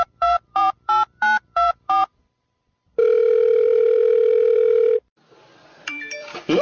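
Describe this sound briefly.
Telephone keypad tones.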